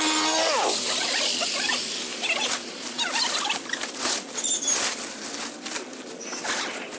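A small engine-powered tool, such as a brush cutter or chainsaw, runs briefly, then winds down and stops about half a second in. Scattered light clicks and rustling follow.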